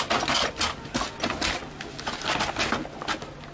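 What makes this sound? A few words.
handling noise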